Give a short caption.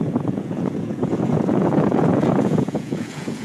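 Wind buffeting the microphone over rushing, splashing water from a boat running fast over choppy sea.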